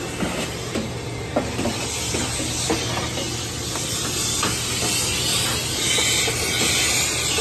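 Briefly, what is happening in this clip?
Steady hiss over a low hum, with scattered light knocks and clicks.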